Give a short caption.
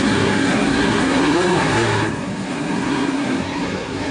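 Supercharged Coyote V8 drag car running at the strip.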